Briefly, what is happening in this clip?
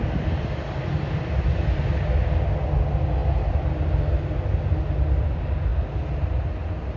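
Jet airliner engine noise.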